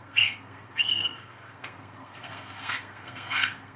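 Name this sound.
sunbird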